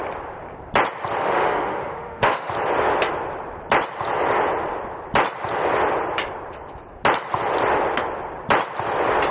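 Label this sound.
pistol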